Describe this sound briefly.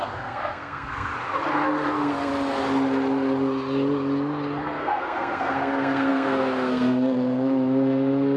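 BMW M3 (F80) prototype's twin-turbo straight-six accelerating hard: its engine note rises through the gears and breaks off at each upshift, the car passing by several times.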